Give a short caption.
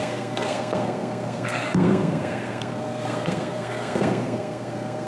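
Sneakers thudding on a hardwood gym floor as a person steps out into lunges.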